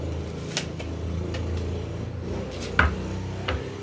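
Wooden boards being handled on a concrete floor: a sharp click just under a second in, then two short knocks of wood about three seconds in, over a steady low hum.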